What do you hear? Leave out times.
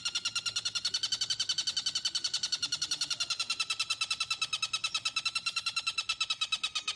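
Oriental dollarbird (tengkek buto) calling in a continuous rapid chatter of fast-repeated harsh notes at a steady, slightly wavering pitch.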